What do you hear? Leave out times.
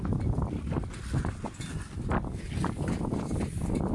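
Heavy wind noise rumbling on the microphone aboard a small boat on choppy water, with the wash of the water and irregular short knocks and splashes mixed in.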